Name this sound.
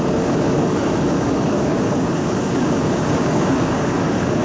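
balloon burner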